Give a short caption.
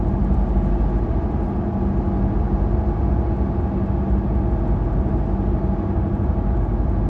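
Car cruising on the interstate: steady engine and tyre hum.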